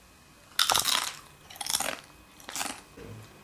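Crunching of tortilla chips being bitten and chewed: three short crunches about a second apart, the first the loudest.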